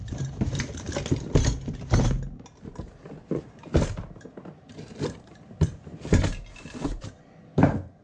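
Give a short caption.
Metal parts of a new trailer tongue jack and its bolts being unpacked and handled: many separate clinks, clanks and knocks of metal on metal and on a concrete floor.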